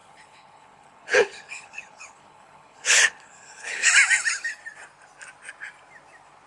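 A person stifling laughter: two sudden breathy snorts about two seconds apart, then a short burst of high-pitched giggling, trailing off into small breathy giggles.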